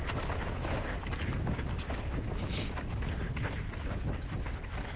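Mountain bike riding over a rocky, chunky trail: a steady rumble with rapid clattering knocks as the tyres and frame rattle over the rocks.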